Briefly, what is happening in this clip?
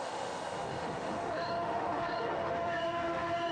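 A diesel-hauled freight train passing close by.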